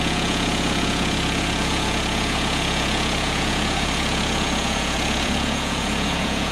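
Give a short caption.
Woodland Mills HM126 portable bandsaw mill sawing a pine log: the mill's engine runs steadily under load while the band blade cuts through the wood with a dense, steady hiss.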